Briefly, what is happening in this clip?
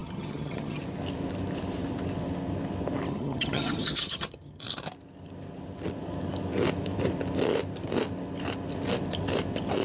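Close-miked eating of soft bread rolls: chewing with wet mouth clicks and bites, over a steady droning hum.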